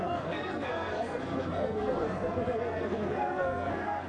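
Wrestling crowd chatter: many voices talking and calling out over one another at once, with no single voice standing out.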